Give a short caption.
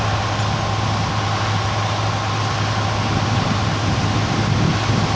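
Diesel farm machinery engine running steadily: a low drone with a faint, even whine on top.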